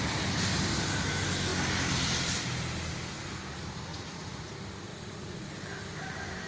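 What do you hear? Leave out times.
Motor vehicle engine noise from passing traffic, a low rumble that swells and fades several times.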